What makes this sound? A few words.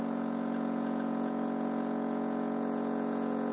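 subwoofer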